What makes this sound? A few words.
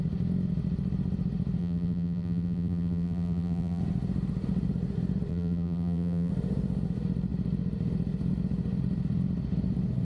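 motorcycle engine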